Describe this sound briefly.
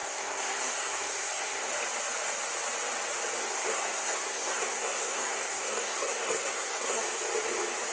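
Water faucet running, a stream of water splashing steadily into a sink.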